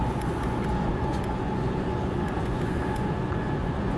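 Renfe 464 Civia electric multiple unit running at speed, heard inside the passenger car: a steady rumble of wheels on rail with a constant whine and a few faint clicks.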